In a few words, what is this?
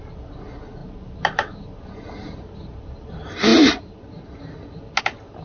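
computer mouse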